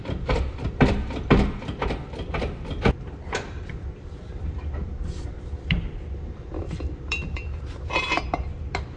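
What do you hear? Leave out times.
Shop press working the pinion shaft and bearings out of a Clark tractor front-axle differential housing.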